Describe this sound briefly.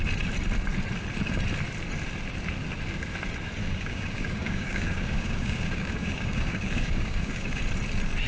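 Steady rumble and rattle of a mountain bike rolling fast down a rough gravel road, with wind buffeting the microphone.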